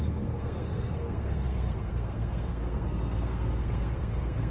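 Heavy truck's diesel engine droning steadily with road noise, heard from inside the cab while driving.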